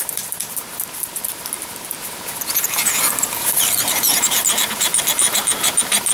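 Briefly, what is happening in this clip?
Light clicks and ticks of fly-tying handwork at close range: a metal bobbin holder and tying thread being handled and wrapped around the hook shank.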